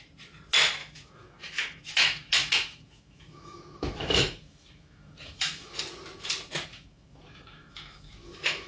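Scattered light clicks and clacks of a folding camping cot's shock-corded aluminium-and-plastic leg sections and poles being handled and knocked together, about a dozen separate hits.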